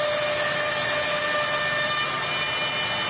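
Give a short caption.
Four-spindle CNC router running.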